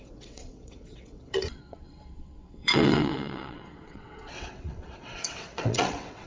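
Dishes and utensils knocking and clinking, with one loud clatter that rings on briefly about halfway through.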